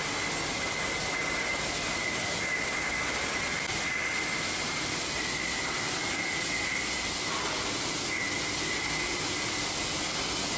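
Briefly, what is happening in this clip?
Dairy plant production-line machinery running: a loud, steady din with a high whine that wavers slightly throughout, and a few brief clanks.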